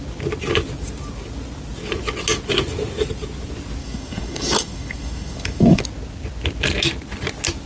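Handling noise as a pole is pressed and seated into plastic pipe clamps on a metal base plate: scattered small clicks and knocks, the loudest about two and a half seconds in.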